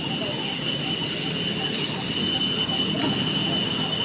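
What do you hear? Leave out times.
Steady insect chorus: several high, unbroken buzzing tones over a low background murmur.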